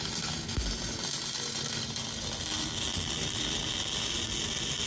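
Dual-shield (gas-shielded) flux-cored welding arc from a Millermatic 255 running on 75/25 gas as a steady crackling hiss, laying an overhead root pass. A single sharp pop comes about a second in.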